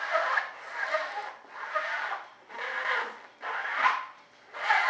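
A brush scrubbing resin into fibreglass cloth on a wing mold, in about six even back-and-forth strokes, a little more than one a second.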